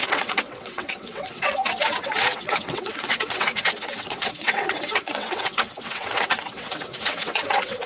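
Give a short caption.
Hand tools and metal motorcycle parts clicking, clinking and knocking irregularly while the front fender and brake caliper are unbolted from a motorcycle's forks, with brief metallic rattles.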